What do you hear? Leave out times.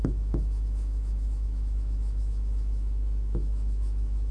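Marker pen writing on a whiteboard.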